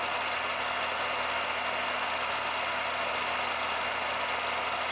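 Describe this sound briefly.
Steady whirring mechanical hum with hiss and a few fixed tones, even and unchanging: a 16mm film projector running, not sound from the locomotive, since the film itself is silent.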